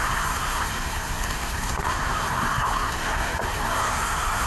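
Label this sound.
underwater ambience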